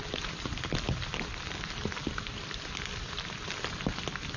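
Rain falling into shallow puddles and onto wet leaves: a steady hiss with many separate drops plinking into the water, a couple of louder plops about a second in and another near the end.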